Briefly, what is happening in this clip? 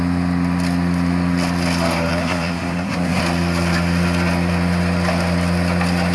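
Ventrac compact tractor's engine running steadily under load while its front rough-cut mower deck chops through tall grass and brush, with a crackle of stems being cut.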